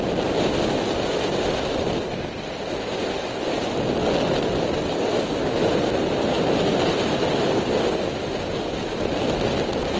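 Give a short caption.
Wind rushing over the microphone of a camera riding on a moving motorcycle.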